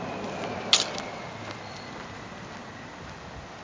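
Footsteps on an asphalt road with one sharp click about a second in.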